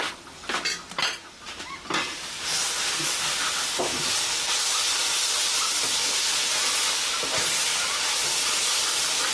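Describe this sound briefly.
Crawfish and fish sizzling in a large stainless steel pot.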